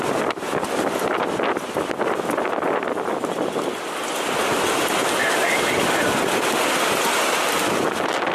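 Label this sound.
chainsaw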